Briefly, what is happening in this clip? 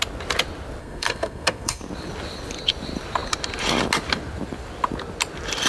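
Cartridges being pushed one by one into the magazine of a Browning Maxus semi-automatic shotgun: a run of irregular sharp metallic clicks and snaps.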